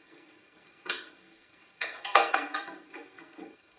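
Allen wrench clinking and scraping against the metal bolts of an outdoor microwave radio mount as they are tightened down: a single clink about a second in, then a quick run of irregular clinks and scrapes from about two to three and a half seconds in.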